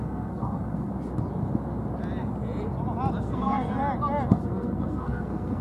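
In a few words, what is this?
shouting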